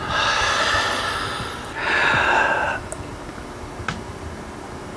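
A man breathing deeply through his open mouth, a long breath in and then a shorter breath out, during a stethoscope check of a chest affected by asbestos-related lung disease. A small click follows about four seconds in.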